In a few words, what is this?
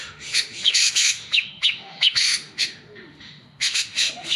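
bulbul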